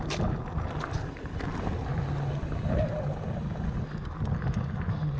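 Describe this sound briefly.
Mountain bike rolling fast over a dirt singletrack.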